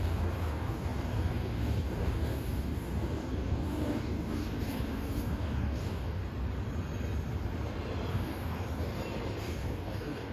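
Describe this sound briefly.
Double-stack intermodal container freight train rolling through a road crossing: a steady, low rumble of steel wheels on the rails as the loaded well cars pass.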